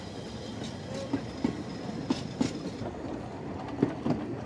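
Narrow-gauge railway carriages rolling slowly past, their wheels knocking over the rail joints a few times a second over a steady rumble.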